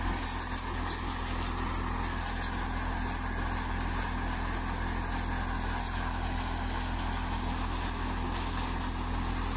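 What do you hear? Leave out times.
Four-fan thresher running steadily, a loud continuous mechanical whir over a steady low engine hum.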